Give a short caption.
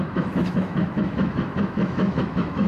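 Steam locomotive hauling a passenger train as it approaches, its exhaust chuffing in a steady rhythm that grows louder as it nears.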